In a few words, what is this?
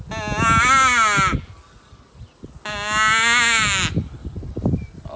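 predator call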